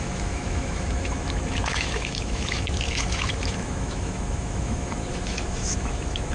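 A hooked crappie splashing at the surface as it is reeled in to a small boat, with a cluster of short splashes and clicks about one and a half to three and a half seconds in, over a steady low rumble.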